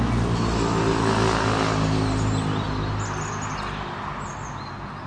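A low, steady engine-like drone made of several even tones starts suddenly, swells over about two seconds and then slowly fades away. Short high bird chirps sound above it in the second half.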